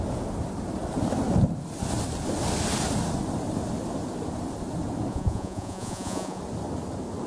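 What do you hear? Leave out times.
Choppy sea surf washing against a rocky shore.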